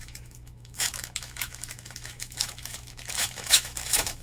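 Foil trading-card pack wrapper crinkling and tearing open by hand, in irregular rustling crackles, loudest about three and a half seconds in, over a low steady hum.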